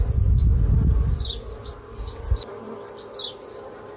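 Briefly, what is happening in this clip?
Honey bees from an opened hive buzzing steadily while a comb frame is lifted out.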